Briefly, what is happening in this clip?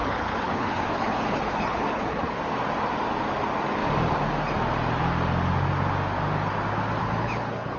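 Buses and traffic running past.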